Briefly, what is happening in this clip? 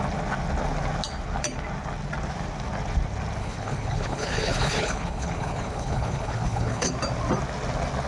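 Leafy greens sizzling as they stir-fry in a black wok. A metal spoon stirs them, clicking sharply against the pan a few times.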